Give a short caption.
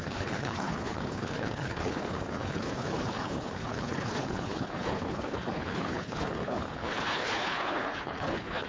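Wind rushing over an action camera's microphone while riding a bicycle, a steady loud buffeting.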